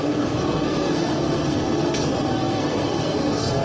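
Steady sizzle and rumble of jalebi frying in a wide pan of hot ghee at a street-food stall, an even noise that holds without a break.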